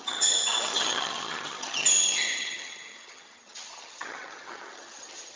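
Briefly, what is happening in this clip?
Table tennis rallies: the ball clicking off the paddles and pinging on a Butterfly table in quick back-and-forth exchanges.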